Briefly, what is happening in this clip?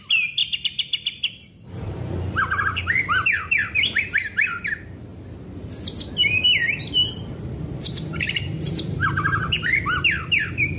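White-rumped shama singing.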